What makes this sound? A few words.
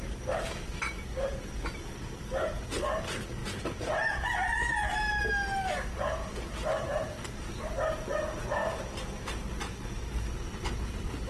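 rooster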